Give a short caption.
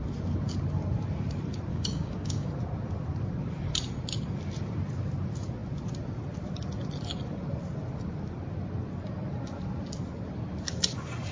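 Scattered light clicks and small handling noises from bike parts and tools being worked by hand, over a steady low hum. A few clicks come in pairs.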